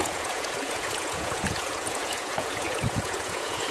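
Shallow river water running steadily and washing around a black plastic gold pan as it is worked in the current, with a few light clicks and splashes.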